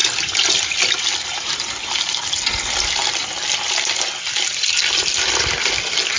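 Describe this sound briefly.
Maple sap pouring from a plastic bucket through a coffee filter into a stainless steel pot: a steady splashing trickle.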